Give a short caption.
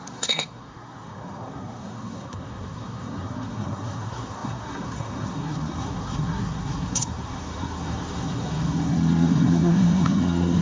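Ratchet wrench clicking in short runs of quick strokes, loosening the bolts of a disc brake caliper.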